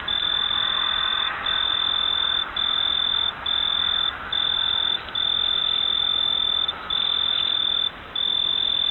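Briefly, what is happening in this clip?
A cricket trilling.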